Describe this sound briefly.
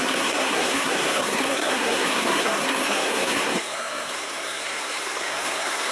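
River water running steadily.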